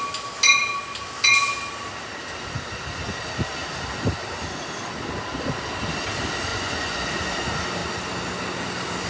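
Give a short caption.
Amtrak Pacific Surfliner train pulling out cab car first.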